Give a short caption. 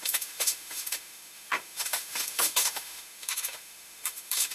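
Scattered light clicks and knocks, single or in small clusters, of metal parts and tools being handled by hand at a machine vise and shaper head, over a faint steady hum.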